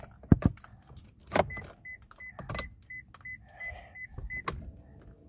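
Clicks and knocks of handling inside a Perodua Myvi SE's cabin, with the car's warning chime beeping about three times a second for around three seconds in the middle. A faint steady hum follows near the end, with the dashboard lit and the engine not yet started.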